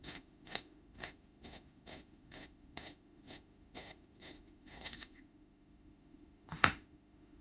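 A cedar pencil turned by hand in a small handheld Apsara long-point sharpener, the blade shaving the wood in short strokes about twice a second. The strokes stop about five seconds in, and a single sharp click follows near the end.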